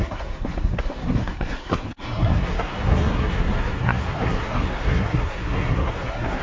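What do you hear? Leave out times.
Running footsteps on a dirt trail, a quick rhythm of footfalls, under a constant low rumble of wind and movement on a handheld camera's microphone.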